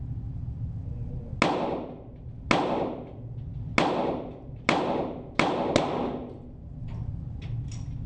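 Six .22 Walther GSP target pistol shots, heard from down by the target, fired at uneven intervals starting about one and a half seconds in, with the last two in quick succession. Each shot is sharp and echoes briefly in the range.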